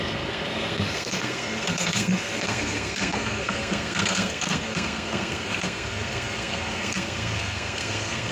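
Scattered clicks and light knocks as a DVR's metal case is handled and set down on a glass counter, bunched about one and a half to four and a half seconds in, with one or two lone clicks later.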